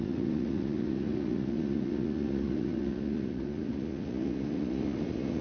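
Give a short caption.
Twin turbofan engines of a Boeing 767-300 airliner heard inside the cabin during the climb: a steady drone with a low hum of a few held tones.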